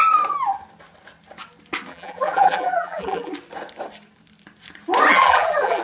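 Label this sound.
kitten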